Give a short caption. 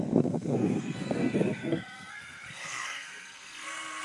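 Electric motor and propeller of a Depron foam RC plane whining, its pitch rising and falling constantly with the throttle.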